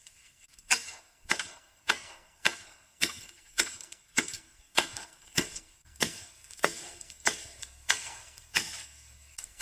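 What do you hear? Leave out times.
A machete chopping green bamboo culms.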